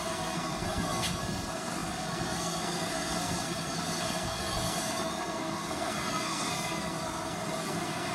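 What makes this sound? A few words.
steam locomotive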